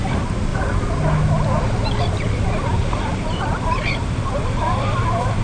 Sonoma, CA, USA - Bodega Bay, Ca
Bouy, California sea lions in a distance and boats entering mouth of Bodega Bay ...Sunday trip with Bara K.